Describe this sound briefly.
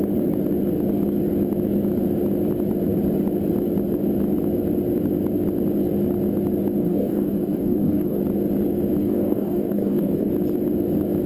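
Beechcraft King Air 300's twin Pratt & Whitney PT6A-60A turboprop engines and propellers running steadily in flight, heard inside the cockpit. It is a loud, even drone with two steady low hums over a rumble, unchanging throughout.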